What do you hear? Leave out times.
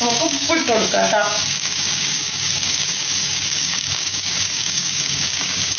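Whole small shallots sizzling in hot oil in a clay pot, a steady high hiss.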